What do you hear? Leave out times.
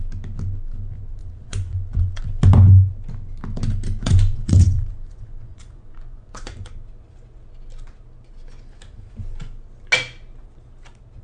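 Irregular clicks, taps and scrapes of a small metal blade tool prying at the seams of a clear plastic card case, with a few louder knocks, over a low steady hum.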